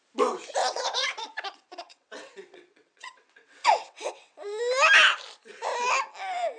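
Baby laughing from the belly in repeated bursts, starting about half a second in, with the longest, loudest laugh a little past the middle.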